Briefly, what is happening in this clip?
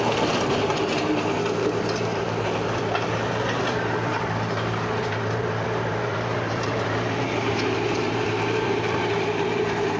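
Captain 283 4WD 28 HP compact tractor engine running steadily under load while it drives a rotavator through the soil, with the tiller churning soil underneath.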